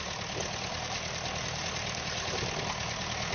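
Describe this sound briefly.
Ferguson TEF20's four-cylinder diesel engine running steadily under load as the tractor pulls a plough, growing louder as it comes alongside.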